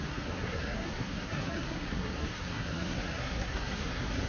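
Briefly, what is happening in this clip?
Steady noise of a rain-soaked city street: a constant low rumble with a hiss of rain and wet pavement over it.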